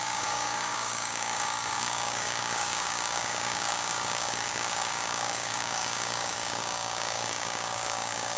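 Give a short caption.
Hilti brushless cordless impact driver hammering without a break as it drives a 10-inch lag screw into a log stump, under heavy load.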